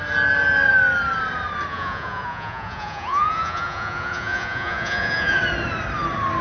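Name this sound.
truck horn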